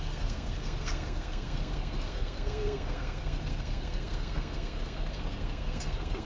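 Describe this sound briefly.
Kobelco SK140HD excavator's diesel engine running steadily under working load with a deep rumble, as the machine digs and swings.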